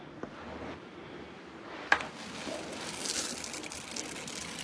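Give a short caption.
Handheld sprayer hissing as it mists pet enzyme stain treatment onto carpet, with small crackling clicks throughout.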